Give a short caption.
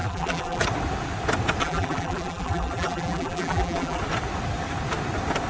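Steady motor hum with scattered light clicks and taps from hands handling the copper refrigerant lines and fittings at the evaporator coil.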